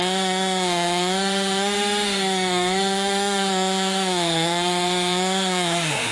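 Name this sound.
chainsaw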